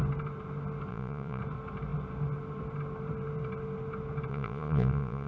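Excavator's diesel engine and hydraulics running steadily under digging load, heard from inside the cab, with a constant whine over the engine's rumble. A single sharp knock about four and a half seconds in.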